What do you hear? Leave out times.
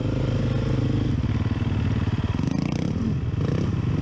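KTM dirt bike engine running under load on a rocky single-track climb, the revs rising and falling with the throttle.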